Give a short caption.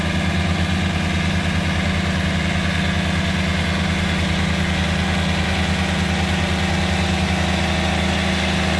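Diesel farm tractors running steadily under load while working a flooded paddy field with disc implements.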